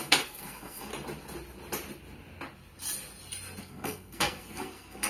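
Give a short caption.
Collapsible camp-stove pipe being folded and rolled up by hand.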